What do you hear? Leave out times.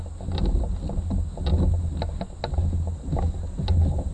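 A canoe being carried overland, its hull and the gear inside knocking and rattling as it sways, with irregular low thumps and scattered sharp clicks.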